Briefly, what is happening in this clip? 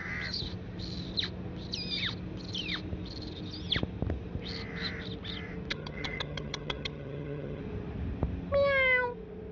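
Birds calling: short chirps, falling whistled notes and rough caws, with a quick run of clicking chips, over a low steady hum.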